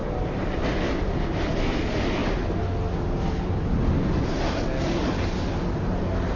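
Snowboard edge hissing and scraping over the groomed snow of an indoor slope during a run, swelling twice as the board turns, with wind rushing over the camera microphone. A faint steady low hum runs underneath.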